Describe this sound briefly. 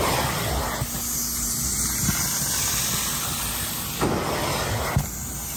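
Hot-water extraction upholstery tool spraying and vacuuming a fabric sofa cushion.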